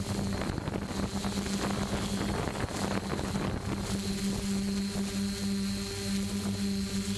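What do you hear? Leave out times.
Quadcopter drone's electric motors and propellers humming steadily close to its onboard microphone, with a thin high whine over the hum and wind noise on the mic.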